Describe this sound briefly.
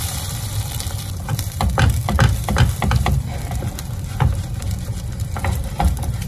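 Slice of bread going into hot oil in a frying pan, sizzling at once and on steadily, with a wooden spatula scraping and tapping against the non-stick pan as the bread is pushed and pressed down.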